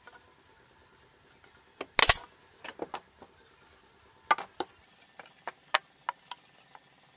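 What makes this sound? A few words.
wood knocking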